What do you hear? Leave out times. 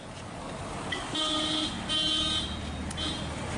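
Vehicle horns tooting over steady road-traffic noise.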